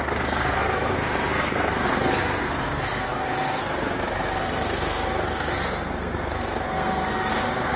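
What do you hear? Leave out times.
Police helicopter flying low overhead.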